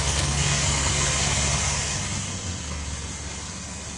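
Monster buggy's engine idling steadily. About halfway through the sound changes and drops a little in level.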